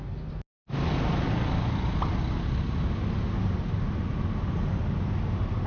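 Busy city street traffic, loud and steady: tuk-tuks, cars and motorbikes running and passing. The sound cuts out abruptly for a split second just under half a second in, then comes back louder.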